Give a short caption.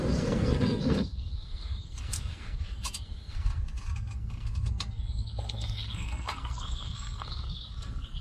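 A canister gas camping stove runs with a steady low roar under a pot of water.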